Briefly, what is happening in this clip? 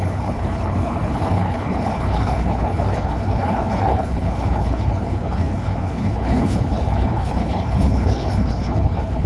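MTR M-Train electric multiple unit running, heard from inside the carriage: a steady low rumble with a faint steady whine through it.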